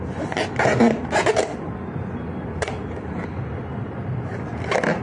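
Inflated rubber balloon being squeezed hard against the chest with arms and hands, its skin squeaking and rubbing in a few short spells, about a second in, again just after, and near the end. One sharp click near the middle; the balloon does not burst.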